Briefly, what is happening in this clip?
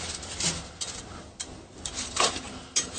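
Steel hand tools (a combination square and a scriber) clinking, tapping and scraping against a steel plate and the workbench as the plate is marked out: scattered sharp clicks and clinks with scraping strokes between them.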